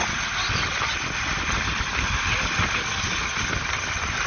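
Wind buffeting the microphone in an uneven low rumble, over the steady rush of water along the hull of a sailboat under way.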